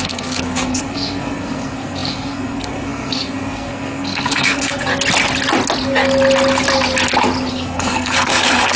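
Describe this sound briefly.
A border collie puppy splashing and pawing at the water in a plastic paddling pool.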